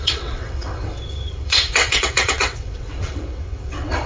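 A makeup brush tapped against a powder compact to knock off excess powder: one sharp click, then a quick run of about eight sharp clicks partway through.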